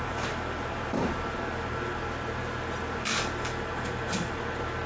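A kitchen knife and a sweet potato knock sharply on a cutting board twice, about a second in and about three seconds in, as the potato is cut in half.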